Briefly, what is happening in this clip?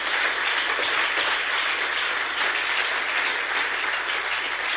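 Audience applauding after a lecture.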